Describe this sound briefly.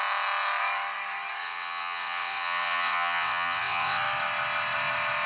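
Simplex 9217 fire alarm horn sounding continuously with a raspy, buzzy tone, the sign of it being powered by full wave rectified rather than filtered DC current.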